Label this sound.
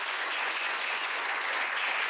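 applause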